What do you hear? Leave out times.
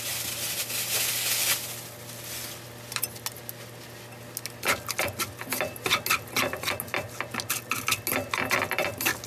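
Shredded cabbage stir-frying in a pan.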